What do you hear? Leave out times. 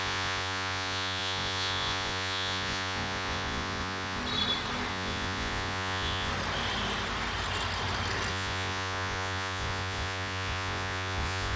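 EMD GM B12 diesel locomotive running as it approaches, hauling a container freight train.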